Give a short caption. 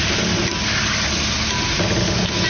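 Wooden spoon stirring diced pumpkin and sugar in a large metal pot.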